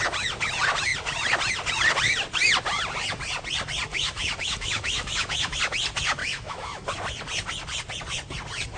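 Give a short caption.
Foam applicator pad squeaking as it is rubbed back and forth over a convertible soft top, working in a black restorer gel: a fast run of short squeaks, each rising and falling in pitch.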